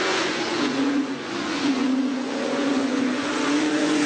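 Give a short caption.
Ford 351 Cleveland V8 of a De Tomaso Pantera hillclimb car accelerating hard and passing close. It pulls long and loud in each gear, and its pitch drops suddenly at each change of gear.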